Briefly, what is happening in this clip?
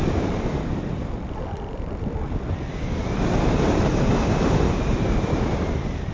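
Electric motor and propeller of a Sky Eye FPV model plane whining steadily at one pitch.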